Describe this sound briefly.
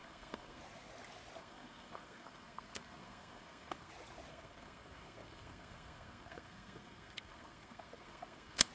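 A stream running steadily over rocks, with a few sharp clicks and taps scattered through it.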